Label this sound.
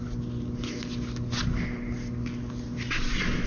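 dog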